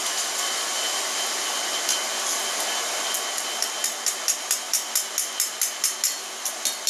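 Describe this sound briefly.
Hand hammer striking a hot steel bar on an anvil, flattening the tip of a forged bottle opener.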